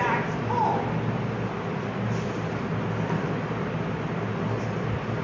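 A few words of a voice in the first second, then steady room noise with a low hum.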